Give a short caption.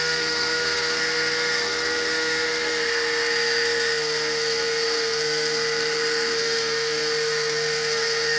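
Johnson Sea-Horse two-stroke outboard motor running under way.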